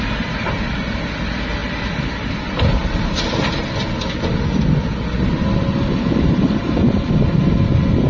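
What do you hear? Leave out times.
Massey Ferguson tractor's diesel engine running steadily while its raised tipping trolley empties a load of soil.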